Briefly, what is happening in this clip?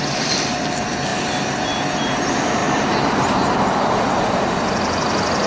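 Steady road-traffic noise from passing vehicles, with two brief loud hisses. Faint short bird chirps come through now and then.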